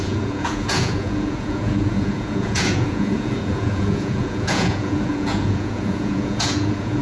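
Short scraping swishes about every two seconds as a metal scoop dips into a steel bowl of muffin batter and the batter is portioned by hand into paper muffin cups, over a steady low machine hum.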